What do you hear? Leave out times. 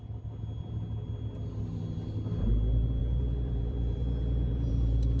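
The all-terrain crane's upper (superstructure) diesel engine running, heard inside the operator's cab.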